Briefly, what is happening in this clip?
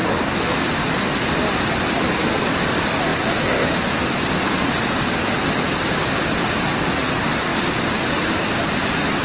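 Steady rushing of river rapids: an unbroken hiss of whitewater at an even level.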